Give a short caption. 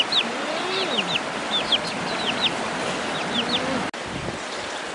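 Young chickens peeping.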